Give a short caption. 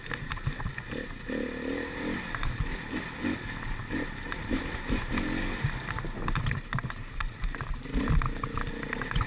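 Enduro dirt bike engine revving up and down as it is ridden hard along a bumpy trail, with knocks and rattles from the bike over the bumps.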